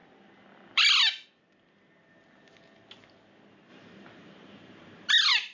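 Alexandrine parakeet chick giving two loud squawking food-begging calls, each falling in pitch over about half a second, about half a second in and again near the end. The chick is hungry and is calling for more of the syringe feed.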